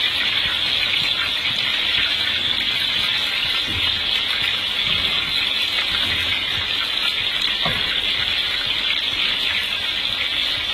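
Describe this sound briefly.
Goat meat and spice paste sizzling in a hot wok as it is stirred, a steady hiss.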